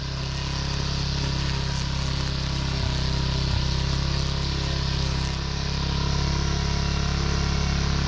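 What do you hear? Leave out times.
Rotary lawn mower's small engine running steadily under load as its blade cuts down potato tops.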